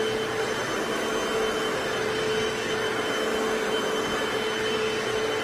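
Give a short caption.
Hoover FloorMate hard-floor wet cleaner running steadily, its suction motor giving a steady hum with a high whine over the rush of air.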